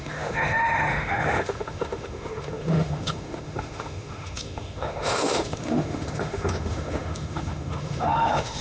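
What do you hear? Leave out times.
Close-up eating of instant noodles: chewing and slurping, with the chopsticks clicking against the plate. A rooster crows in the background, and chickens cluck.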